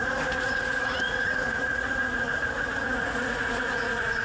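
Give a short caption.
Bees buzzing around the blossoms of a flowering tree: a wavering hum, over a steady, finely pulsing high-pitched insect buzz.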